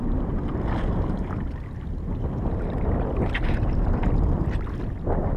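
Wind rumbling on the microphone over water lapping against a kayak's hull, with a few light knocks and splashes.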